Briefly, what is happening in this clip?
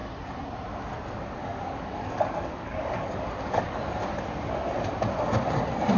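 Skateboard wheels rolling over brick paving.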